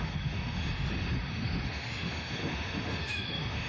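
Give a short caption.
Loaded coal hopper cars of a CSX freight train rolling past with steady wheel-on-rail noise and clatter.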